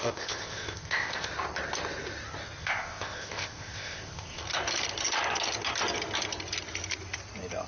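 Metal rigging hardware being handled: shackles, a hook and a crane scale clinking and rattling against the cable and the aluminum tower. Scattered sharp clicks, with a busier stretch of clinking and rustling about four and a half to six and a half seconds in.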